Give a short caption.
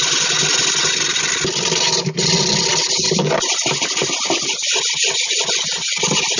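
Small electric power tool running steadily, a hiss over a faint motor hum.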